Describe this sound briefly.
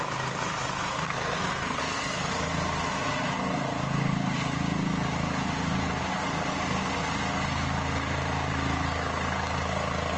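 Air ambulance helicopter running on the ground, its engine and rotor making a steady noise with a low hum.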